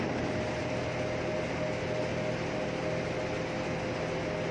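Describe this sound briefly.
Automatic hot-melt leather edge-folding machine running with a steady hum and a held whine. Five bursts of clacking knocks come at irregular intervals as it works through its folding strokes.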